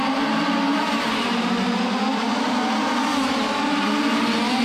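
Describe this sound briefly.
Several 1/5-scale RC dirt oval cars racing together, their small two-stroke gas engines buzzing, the overlapping pitches rising and falling as the cars throttle down the straights and lift into the turns.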